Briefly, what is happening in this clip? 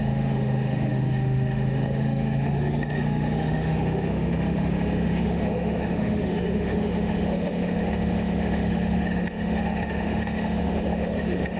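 Midget race car's four-cylinder engine, heard close from a camera on the car's roll cage, running steadily at part throttle at pace speed.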